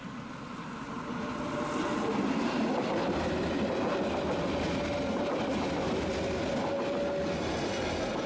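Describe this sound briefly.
A Matterhorn Gotthard Bahn metre-gauge train passing.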